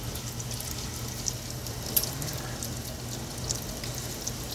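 Heavy rain from a hurricane's outer rain band falling and pattering on window glass, heard from inside, with scattered sharp drop ticks. A steady low hum runs underneath.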